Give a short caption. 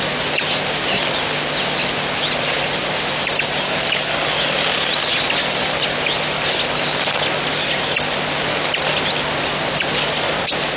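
Bush ambience at a waterhole.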